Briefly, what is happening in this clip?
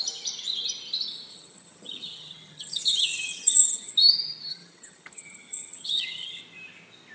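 Songbirds singing.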